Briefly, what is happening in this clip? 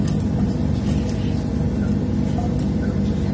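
A spatula scrapes and taps food out of a nonstick frying pan into a glass dish: scattered light clicks and scrapes over a steady low hum.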